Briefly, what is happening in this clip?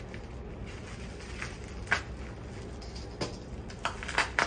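Pink plastic packing bag being crinkled and unwrapped by hand: a run of short rustles and crackles.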